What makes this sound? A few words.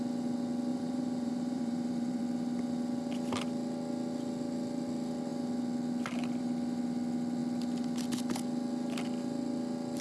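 machine hum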